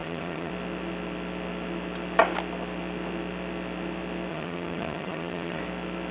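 Steady electrical hum, several even tones held level, with a single light tap about two seconds in.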